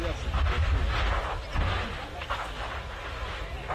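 Wind noise rumbling on the microphone, heaviest in the first half, under faint distant voices of people talking; a single sharp knock just under two seconds in.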